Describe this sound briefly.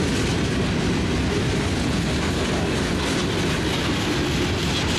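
Freight cars of a passing Norfolk Southern mixed freight train rolling by: steady noise of steel wheels on rail, with rapid clicking as the wheels cross rail joints.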